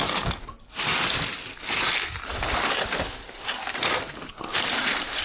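Plastic bags crinkling and rustling, with hard plastic items clattering against each other, as hands rummage through a bulk bag of discarded electrical scrap; a sharp knock about four seconds in.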